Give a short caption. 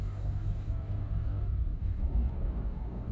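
Chevrolet Silverado Duramax diesel pickup driving while flat-towing a Jeep Wrangler, heard from inside the cab: a steady low engine and road rumble.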